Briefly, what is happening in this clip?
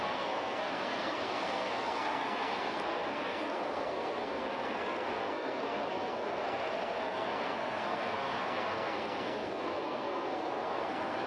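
RS-25 liquid-hydrogen/liquid-oxygen rocket engine (the Space Shuttle main engine) firing at full burn during a static test fire: a steady, even roar that does not change.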